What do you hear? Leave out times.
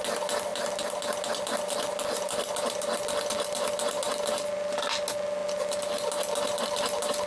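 Coarse sharpening stone on a rod-guided knife sharpener scraping back and forth along a pocket knife's steel edge, grinding a new 20-degree bevel.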